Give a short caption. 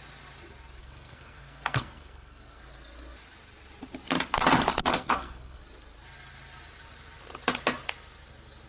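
Car tyre rolling over and crushing brittle objects on concrete.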